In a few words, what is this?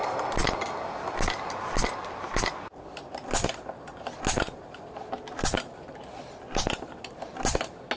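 tin can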